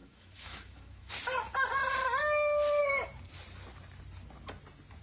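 A rooster crowing once, about a second in: a loud call of about two seconds that rises and then holds steady before breaking off. Around it come short scratchy strokes of a broom sweeping dry leaves over bare dirt.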